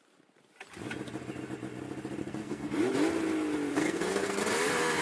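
A 1996 Ski-Doo Formula III snowmobile's Rotax 600 two-stroke engine starts up about a second in and runs, then revs up about three seconds in and holds at a higher, steady speed.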